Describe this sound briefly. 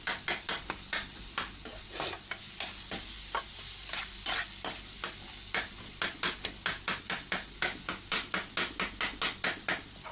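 A metal spoon stirring onion and tomato masala in a metal pan, scraping and knocking against the pan in quick runs of clicks with a couple of short pauses, over a steady sizzle of the masala frying on low heat.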